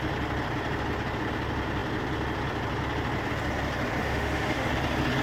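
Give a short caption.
Cummins ISX15 inline-six diesel engine of a 2014 Peterbilt 367 semi truck idling steadily with a low, even throb.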